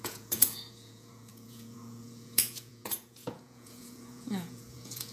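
Light handling sounds with several sharp little clicks as a thread end is worked through a crocheted string motif with a needle and pulled tight to finish it off.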